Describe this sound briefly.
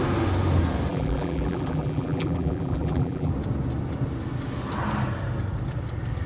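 A vehicle engine running, its pitch rising several times as it speeds up.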